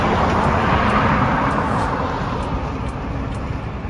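Road traffic noise outdoors, a steady rush that slowly fades away over a few seconds.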